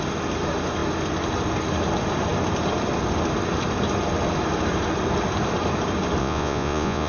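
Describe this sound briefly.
Steady engine and road noise of a vehicle driving slowly, heard from on board.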